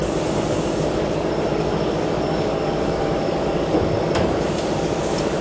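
Gear-driven roll forming machine running steadily as its rollers draw a sheet-metal sound-barrier box panel through to clamp the edges. A couple of brief metallic clicks come a little past halfway.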